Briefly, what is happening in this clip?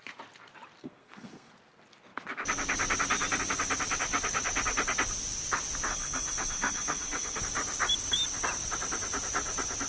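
A small terrier panting rapidly while it chews a bone.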